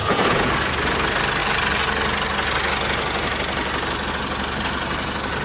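Diesel tractor engine idling steadily with a knocking chug.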